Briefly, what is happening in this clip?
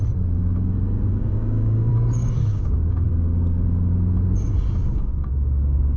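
1993 Lancia Delta Integrale Evo 2's turbocharged four-cylinder heard from inside the cabin, pulling through the gears. The engine note climbs.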